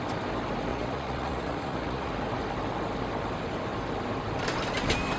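Steady rushing noise of a jet airliner heard inside its cockpit as it rolls along the runway after landing, with a few short clicks near the end.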